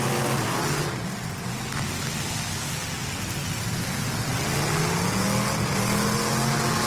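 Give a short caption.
Engines of several demolition derby cars revving hard at once, their pitches rising and falling over one another above a constant din.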